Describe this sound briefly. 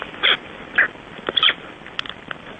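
Unhatched black stork chicks calling from inside their eggs.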